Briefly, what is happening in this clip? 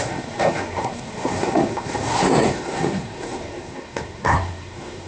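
Rustling and handling of a small clear plastic pot as it is worked open, with one sharp plastic click.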